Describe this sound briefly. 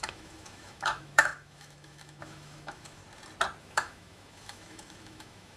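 Irregular sharp metal clicks and clinks from a 5/16-18 bottoming tap in a hand tap holder, turned back and forth in the steel guide bushing of a ski-binding jig while cutting threads for insert holes.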